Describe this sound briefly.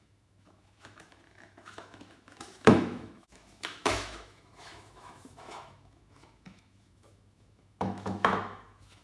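Clear plastic and cardboard camera retail box being handled and opened: rustling, scraping and clicks.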